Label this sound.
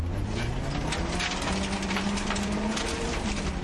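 rally car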